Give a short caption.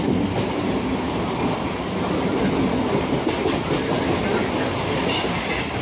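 Running noise of a train heard from on board.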